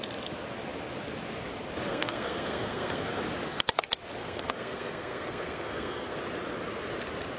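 Steady rush of a forest creek and its small waterfall cascade. About halfway through, a quick run of four or five sharp clicks as a tripod is set up.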